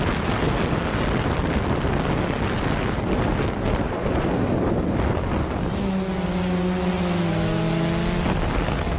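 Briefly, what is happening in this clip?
Drone's electric motors and propellers running hard with wind rushing over the microphone: a loud, steady rush with a low hum.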